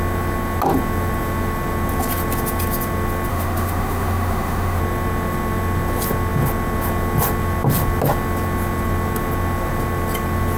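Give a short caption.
Steady low hum under a few sharp wooden knocks on a tile floor.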